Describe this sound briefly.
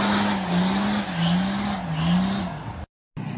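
Dodge Ram diesel pickup doing a burnout. The engine idles.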